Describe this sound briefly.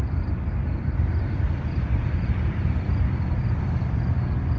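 Insects chirping in an even, fast-pulsing high trill over a low, steady rumble from far off.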